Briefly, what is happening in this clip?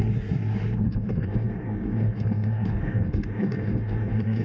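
Steady low rumble of wind buffeting the microphone and road noise while riding a bicycle along a street.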